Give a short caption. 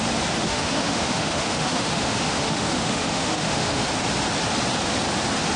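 A river in flood.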